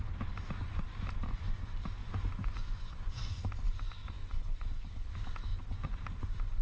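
Mountain bike riding fast over a dry dirt trail: wind buffeting the camera microphone as a heavy rumble, tyre noise on loose dirt, and frequent irregular clicks and rattles from the bike jolting over bumps.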